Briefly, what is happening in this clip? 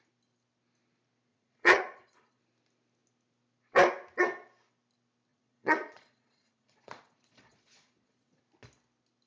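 Wolf pup barking: four loud barks.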